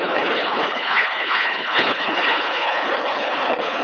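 Airbus A319's twin jet engines at takeoff thrust as it rolls down the runway and lifts off: a loud, steady rushing noise with a faint high whine.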